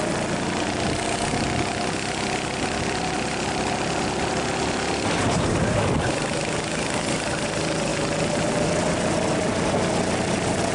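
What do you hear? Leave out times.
Rental go-kart engine running under load, heard on board the kart.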